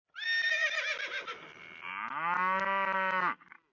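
A horse whinnies with a high, wavering call, then a cow moos in one long call that rises and holds steady, starting about two seconds in.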